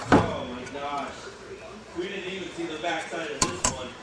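Indistinct voices, with one sharp knock about a third of a second in and two quick clicks near the end.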